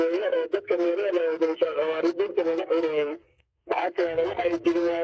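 Speech only: a man talking in Somali over a phone line, with a brief pause about two-thirds of the way through.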